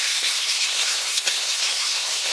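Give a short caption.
Boal (wallago catfish) steaks sizzling as they shallow-fry in hot mustard oil in a kadai.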